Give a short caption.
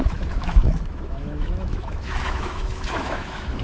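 Seawater splashing and sloshing around people wading waist-deep while handling cast nets.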